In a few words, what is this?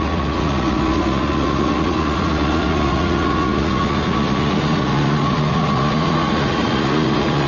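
bus engine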